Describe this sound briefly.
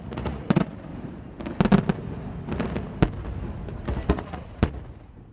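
Fireworks display.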